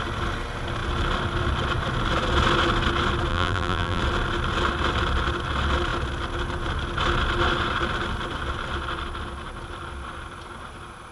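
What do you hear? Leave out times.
Honda Africa Twin's parallel-twin engine running as the motorcycle rides at town speeds, mixed with wind noise on the microphone.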